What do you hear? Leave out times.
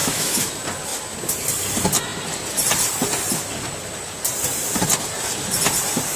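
Multi-track machine with a traversing inkjet printer running: a steady mechanical noise with a thin, high, steady whine, broken by irregular sharp clacks and knocks.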